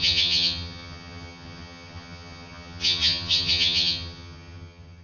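Yellow-billed blue magpie calling: a quick run of short repeated notes right at the start, and a second run of about seven notes about three seconds in, each run lasting about a second.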